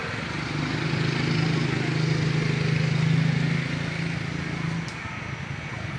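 A low, steady engine hum that starts about half a second in and stops abruptly about four and a half seconds in, over faint outdoor background noise.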